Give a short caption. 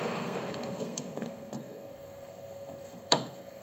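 WM210V bench lathe running while parting off a brass bar.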